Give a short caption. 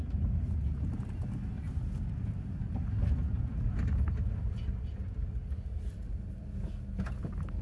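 Inside the cab of a 1987 Chevrolet C20 pickup on the move: engine drone with wind and road noise, the wind noise from a very windy day.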